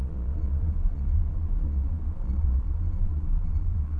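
A deep, steady low rumble, with faint sustained tones lingering above it.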